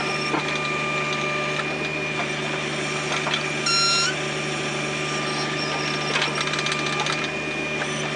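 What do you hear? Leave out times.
John Deere 1025R's three-cylinder diesel running steadily under load while its 260B backhoe curls the bucket through hard ground, with a steady high whine over the engine note.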